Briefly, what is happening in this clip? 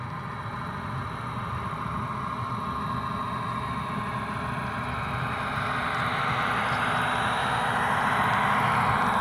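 HO scale model diesel locomotives running past, a steady mechanical whir with a few steady tones.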